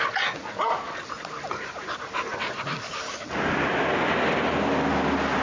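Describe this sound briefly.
A group of mixed-breed dogs barking and yipping in quick, overlapping calls, with some whining.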